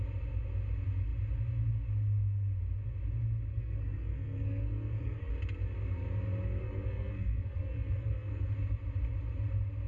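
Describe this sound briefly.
Mazda NB Miata's four-cylinder engine heard from inside the cabin while driving, its revs rising and falling several times as it accelerates and shifts, over a heavy steady low rumble.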